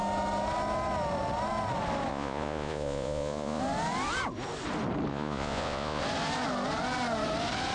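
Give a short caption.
Brushless motors of a GEPRC Mark 5 FPV quadcopter whining in flight, the pitch sliding up and down with the throttle over a rush of air.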